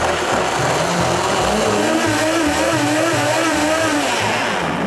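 Blendtec countertop blender running steadily, its motor and blades churning a thick mix of water, soaked hazelnuts and rice into a creamy drink.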